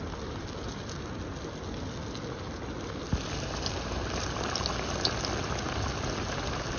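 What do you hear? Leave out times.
Yeast-dough pies deep-frying in hot oil: a steady sizzling and bubbling that gets louder.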